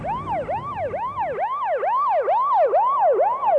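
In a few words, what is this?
siren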